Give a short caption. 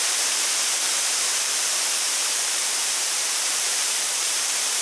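Hy800 "Corvette" hybrid rocket engine, burning HTPB with liquid oxygen, firing.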